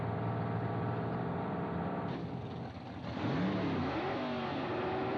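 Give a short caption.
Drag-racing cars' engines idling steadily at the starting line.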